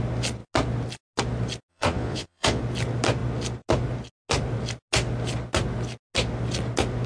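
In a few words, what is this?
card holders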